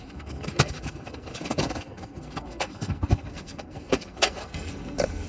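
Irregular plastic clicks and knocks as the dashboard trim panel around a B8.5 Audi S4's instrument cluster is pried loose with a plastic trim tool.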